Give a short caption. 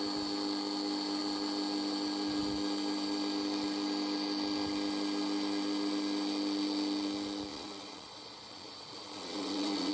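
Sony CXA1619 radio receiver board playing through its speaker with no station tuned: a loud buzzing noise with several steady whistling tones over it. The noise shows the freshly wired board working but picking up a lot of background interference.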